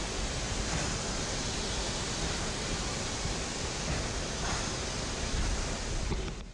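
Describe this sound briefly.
Steady, loud hiss of a hose-fed spray gun laying hull-colour gelcoat into a fiberglass bass boat hull mold, mixed with the rush of air in the spray booth.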